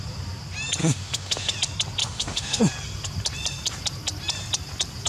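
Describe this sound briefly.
Macaque monkeys calling.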